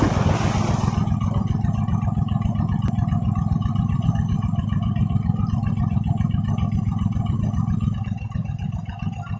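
A person diving headfirst into pond water: one splash at the start, lasting about a second. A steady low rumble runs underneath and eases off near the end.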